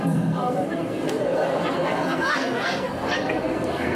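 Overlapping chatter of many audience voices in a large hall, steady throughout, with no single voice standing out.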